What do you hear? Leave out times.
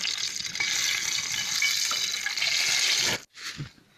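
Oil sizzling under a whole masala-coated fish frying in a flat pan.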